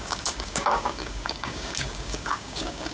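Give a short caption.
A person eating rice with chicken curry and egg curry by hand: chewing and mouth sounds, with the hand working the rice on the plate. Many short clicks run throughout.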